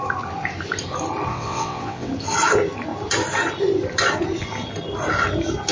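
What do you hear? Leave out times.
Katla fish curry in milk gravy bubbling gently in a steel pan while a spatula stirs it, with a few sharp taps against the pan.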